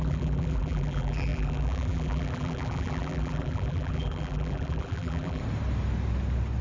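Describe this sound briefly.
Steady low rumble of motor-vehicle noise.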